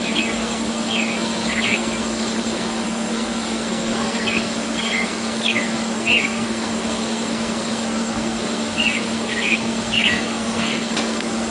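Small birds outside giving short, quick, high chirps in loose scattered bursts, over a steady low hum.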